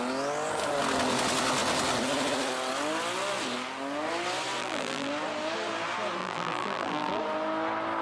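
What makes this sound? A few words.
race car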